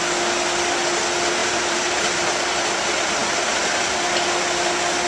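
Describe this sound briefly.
Steady mechanical whir with a constant low hum, from machinery running without change.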